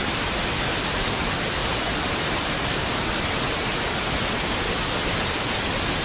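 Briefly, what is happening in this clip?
Steady, even hiss like static or white noise, unchanging in level, that cuts in abruptly.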